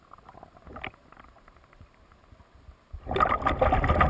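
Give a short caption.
Scuba diver's regulator breathing heard underwater.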